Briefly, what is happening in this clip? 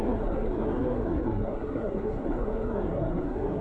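Bombardier-built R62A subway car running noise heard from inside the car: a steady, loud rumble of the moving train as it runs from a station into the tunnel.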